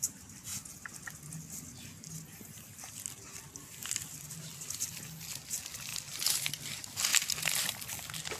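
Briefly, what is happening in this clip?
Puppies suckling at their standing mother: irregular wet smacking and clicking.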